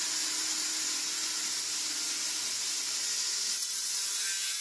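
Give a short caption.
Four-side moulder with splitting saw cutting a rough timber board as it feeds through, its spinning cutterheads making a loud, steady, hissing machining noise.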